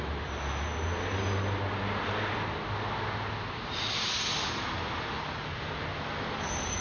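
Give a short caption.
Road traffic noise: a steady rumble of passing vehicles' engines and tyres.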